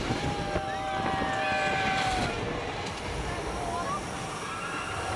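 Tour tram running with a steady low rumble, and several long whining tones over it that rise and fall slightly in pitch.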